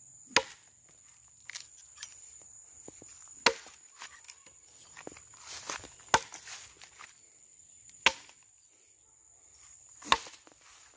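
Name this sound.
axe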